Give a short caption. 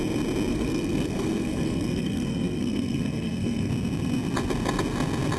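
Several die-cast Hot Wheels cars rolling down a six-lane plastic raceway.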